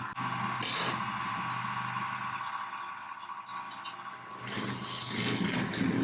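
Bench polishing motor running with a steady hum while a knife blade is buffed on its felt wheel, with a sharp clink about half a second in. Metal clinks and scrapes follow near the end.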